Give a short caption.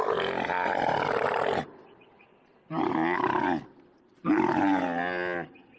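Camel calling: four loud, throaty calls with a wavering pitch.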